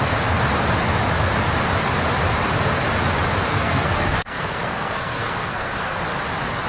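Steady rush of water from a small tiered waterfall cascade. About four seconds in there is a sudden break, and the rush goes on a little quieter.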